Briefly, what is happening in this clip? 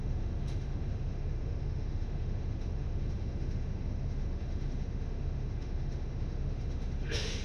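City bus standing in traffic with its engine idling: a steady low rumble heard from inside the cabin.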